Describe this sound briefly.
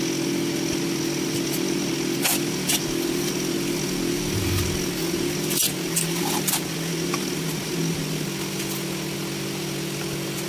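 A steady low hum runs throughout, with scattered sharp knocks and clicks from a triggerfish being handled and skinned on a wooden chopping block.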